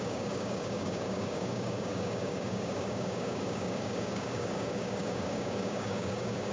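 Dometic Brisk Air II 15,000 BTU rooftop air conditioner running with its fan on high: a steady, loud rush of air over a low, even hum.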